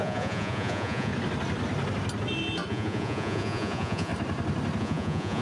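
A steady low rumbling roar, with a couple of sharp metal clinks about two and a half seconds in.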